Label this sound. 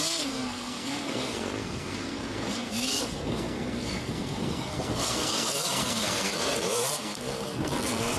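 dirt bike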